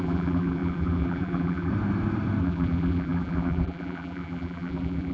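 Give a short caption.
Motor grader's diesel engine running steadily under load, its note changing abruptly several times.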